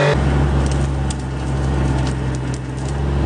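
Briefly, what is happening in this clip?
Kubota tractor's diesel engine running steadily at working revs.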